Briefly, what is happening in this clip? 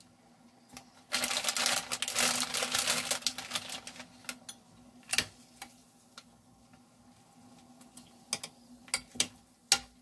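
Crinkly plastic instant-noodle packet being handled and torn open in three long stretches, with sharp single clinks of a spoon against the glass saucepan between them.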